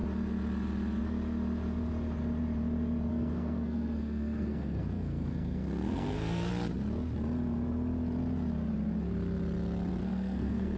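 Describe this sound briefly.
ATV engine running under changing throttle, its pitch rising and falling.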